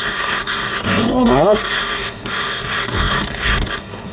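Fishing reel being cranked in spurts against a hooked striped bass: a rasping noise that stops and starts every half second or so, over a steady hum. A short rising tone about one and a half seconds in.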